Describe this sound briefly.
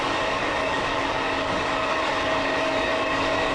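Interior running noise of a Tokyo Metro 16000-series subway car (Toshiba IGBT inverter, permanent-magnet synchronous motors) travelling at about 55 km/h.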